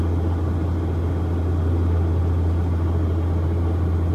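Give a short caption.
Cabin noise of a turboprop airliner on approach.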